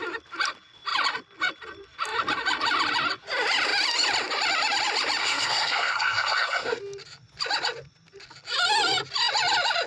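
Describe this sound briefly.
High-pitched whine of a small RC crawler's electric motor and gears, coming in spurts that stop and start with the throttle.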